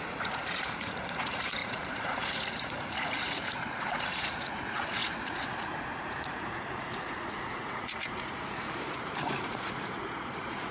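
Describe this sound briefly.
Feet splashing through shallow river water while wading, a run of small irregular splashes and sloshes, over a steady background drone.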